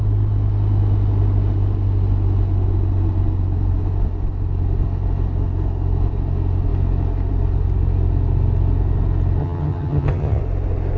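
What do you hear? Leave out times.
BMW R1200RT's flat-twin boxer engine running steadily under way, heard from the rider's seat with wind and road noise.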